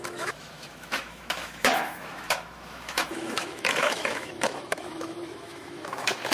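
Skateboard rolling on smooth concrete, with repeated sharp clacks and slaps of the board: tail pops, landings, and the board striking a concrete ledge. The loudest impact comes about one and a half seconds in.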